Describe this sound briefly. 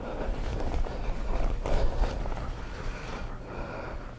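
Saddle leather, rope and hooves shuffling in sand as a rider dismounts a young colt and stands beside him.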